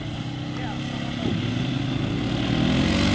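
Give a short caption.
ATV engine running and revving as the quad drives across a sand dune, its pitch rising and falling with the throttle.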